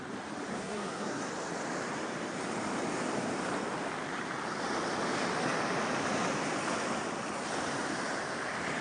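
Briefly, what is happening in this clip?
Sea waves breaking and washing on a shingle beach, a steady rush that swells and fades in long surges.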